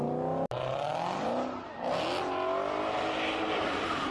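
Car engine revving hard in repeated climbing sweeps while the car spins donuts, with tyres spinning and screeching on the pavement. The sound cuts out for an instant under a second in.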